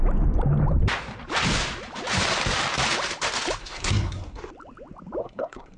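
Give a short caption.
Choppy lake water sloshing and splashing, with wind rumbling on the microphone.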